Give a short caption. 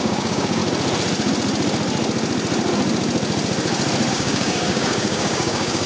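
Miniature 7½-inch gauge train running, its riding cars giving a steady, rapid rattle on the track.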